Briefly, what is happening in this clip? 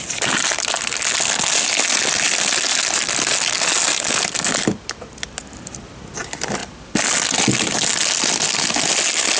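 Crinkling and tearing of a clear plastic bag and a paper insert as a gashapon capsule toy is unpacked, in three long loud bursts with quieter rustling and a few small clicks between.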